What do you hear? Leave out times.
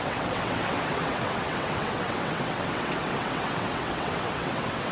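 A creek rushing and splashing over rocks in small cascades.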